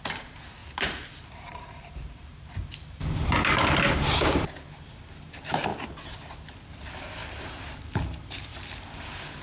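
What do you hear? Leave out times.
A long cardboard box being cut open and handled: scraping and rustling of cardboard, with several sharp knocks.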